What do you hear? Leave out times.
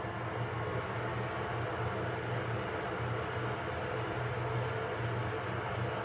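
TION Breezer Standard supply-air ventilator's fan speeding up to turbo mode.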